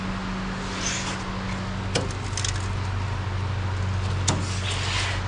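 A steady low machine hum, with a few light clicks and scrapes of a hand working over rusted sheet metal.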